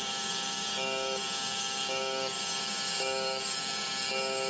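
TIG welder arc buzzing steadily while welding an aluminium heat-exchanger tube, in pulse mode. The buzz swells and eases in a regular beat about once a second.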